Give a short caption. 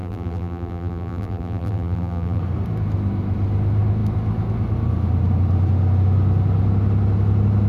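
Mercedes-Benz Tourismo coach under way.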